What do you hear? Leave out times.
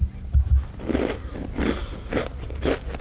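Chewing and mouth noises picked up right at a headset microphone, with irregular low bumps and sharp clicks as the mic is handled.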